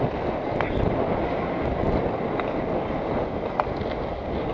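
Wind rushing over the microphone of a camera worn by a speed skater at skating speed, a steady low rumble, with a few faint sharp clicks on top.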